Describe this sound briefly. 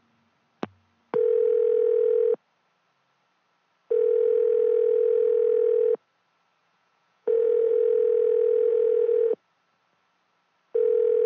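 Telephone ringback tone heard through the handset.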